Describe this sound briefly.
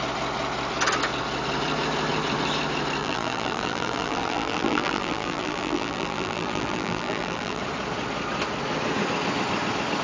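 Pickup truck engine idling steadily.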